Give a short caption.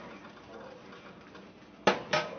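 Spoon knocking against a large stainless steel stock pot.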